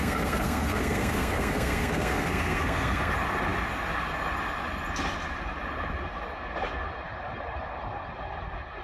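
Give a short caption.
Taiwan Railways EMU900 electric multiple unit train passing at speed, its wheels clattering rhythmically over the rail joints.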